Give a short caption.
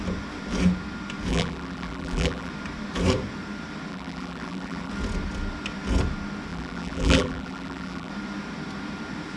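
Hand file scraping across the edge of an aluminum aircraft spar clamped in a bench vise, filing off a leftover trimming nub: about eight separate strokes at uneven spacing. A steady hum runs underneath.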